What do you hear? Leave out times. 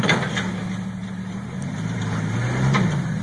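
Jeep Cherokee XJ engine revving as it crawls over rocks, its pitch rising and falling back in two swells.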